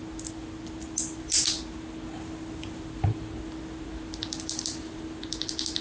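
Plastic clicks and snaps from a Durock linear mechanical keyboard switch being snapped back together. The loudest is a sharp double snap about a second in as the housing halves latch, followed by a soft knock and then a run of quick light clicks near the end.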